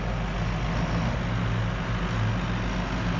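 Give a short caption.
Diesel engine of a JCB telehandler loader running steadily while it works its hydraulic arm, scooping silage and lifting it into a feed mixer wagon.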